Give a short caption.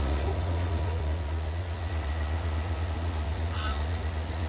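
Diesel locomotive engine running with a steady low rumble.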